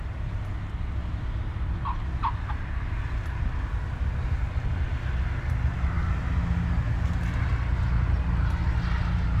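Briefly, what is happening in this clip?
Light aircraft's piston engine running steadily at low power, a low hum that holds throughout.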